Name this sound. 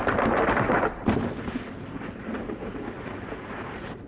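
snowboard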